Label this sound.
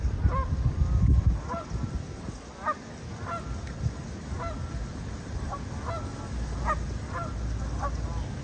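waterfowl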